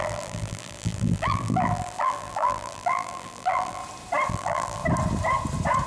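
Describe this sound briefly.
A pack of beagles baying as they run a rabbit's trail.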